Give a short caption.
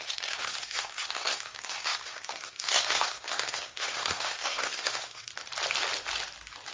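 Small plastic bags of square diamond-painting drills, joined in a strip, crinkling as they are handled: an irregular crackly rustle that swells and dips.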